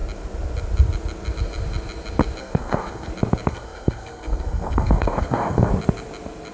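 Low, fluttering wind rumble on the microphone, with scattered sharp clicks and crackles in two clusters, about two and a half seconds in and again about four and a half to six seconds in.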